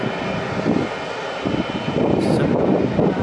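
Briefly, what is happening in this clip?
Airbus A330-200's Rolls-Royce Trent 700 turbofans running at taxi power as the jet rolls slowly along the taxiway.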